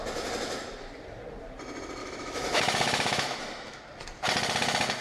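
Airsoft rifle firing two short full-auto bursts, a rapid, even rattle of shots, the first a little under three seconds in and the second near the end.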